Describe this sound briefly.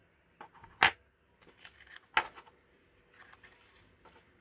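Hard plastic clicks and taps, about ten of them at irregular intervals.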